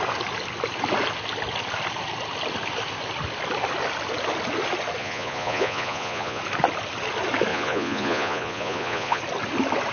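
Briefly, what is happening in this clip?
Fast floodwater rushing across flooded paddy fields in a strong current. It makes a steady rush with many small splashes and gurgles.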